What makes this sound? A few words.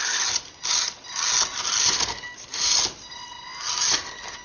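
RC crawler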